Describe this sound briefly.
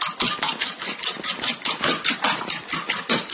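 A metal fork beating a raw egg in a ceramic bowl.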